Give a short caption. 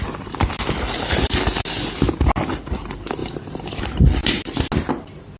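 Hands handling a PU leather messenger bag: a zipper being pulled and wrapping material rustling.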